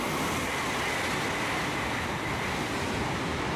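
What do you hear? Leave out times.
Two Tokaido Shinkansen bullet trains passing non-stop through a station on a sharp curve, held to about 185 km/h, each a loud rush of air and wheel noise.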